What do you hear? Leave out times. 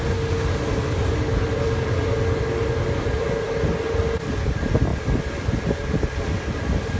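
Steady engine drone of a boat under way: a constant low rumble with a steady hum over it, unchanging throughout.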